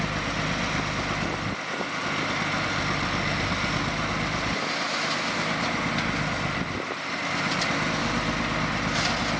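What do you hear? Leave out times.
Heavy diesel engine of earthmoving machinery running steadily.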